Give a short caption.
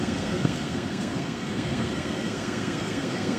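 A freight train of rail tank wagons rolling past close by. Their wheels make a continuous, steady rumble on the rails.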